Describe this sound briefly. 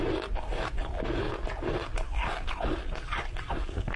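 Biting and chewing of frozen shaved-ice blocks topped with passion fruit pulp: a dense run of crunches and crackles, bite after bite.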